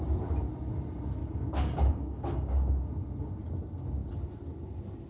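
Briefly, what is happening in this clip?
Running noise inside a Tobu 70000 series train car on the move.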